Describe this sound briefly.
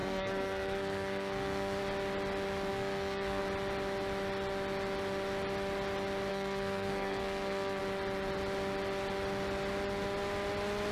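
The RCTimer 5010 630KV brushless outrunner motor and propeller of an FPV delta wing, run on a 4S LiPo, whine steadily in flight. It is heard from the onboard camera with a rush of wind noise.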